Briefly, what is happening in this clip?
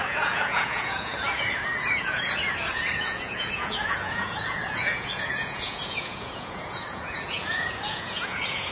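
Many birds chirping at once, a dense, busy chorus of short overlapping calls over a steady background hiss.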